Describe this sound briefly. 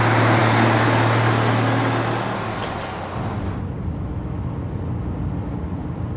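An old truck drives past.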